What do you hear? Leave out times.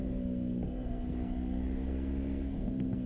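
Yamaha R3's parallel-twin engine under way, heard from the bike.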